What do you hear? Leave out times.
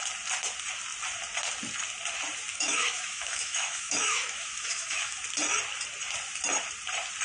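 Edible gum (dink) frying in hot ghee in a kadhai, sizzling, while a spoon stirs and scrapes against the pan in many short strokes.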